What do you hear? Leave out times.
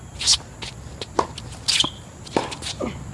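Tennis rally on a hard court: a series of sharp pops as the ball comes off the racket strings and bounces on the court.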